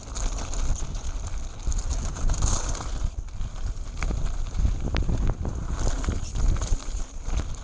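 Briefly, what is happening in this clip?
Wind rushing over the microphone and the clatter of a mountain bike descending fast over a rocky gravel trail, with sharp knocks from bumps.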